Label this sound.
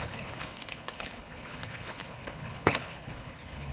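ambience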